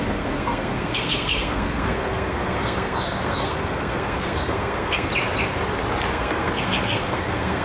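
Ducklings peeping in short, high, scattered calls, with a run of three falling peeps about three seconds in.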